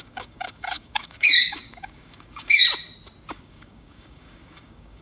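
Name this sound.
parrot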